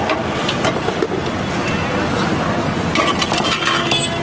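Metal spoon and strainer clinking and scraping against a steel serving plate several times as fried chicken liver is scooped onto it, over a steady hiss.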